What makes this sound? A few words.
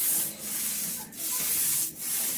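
paint roller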